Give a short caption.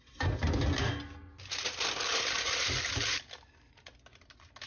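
Kitchen handling noises: a utensil stirring and scraping dry rolled-oat granola in a ceramic bowl and a paper-lined air-fryer basket, with a few short knocks.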